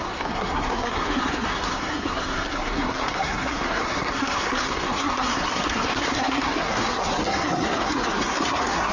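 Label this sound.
river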